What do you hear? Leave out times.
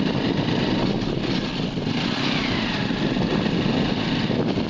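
Engine and road noise of the vehicle carrying the camera as it drives along town streets. The noise is loud and steady.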